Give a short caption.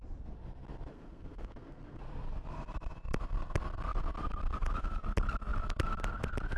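Kawasaki Z400 parallel-twin engine running under way, heard through heavy wind rush on the microphone. Its pitch rises as it accelerates.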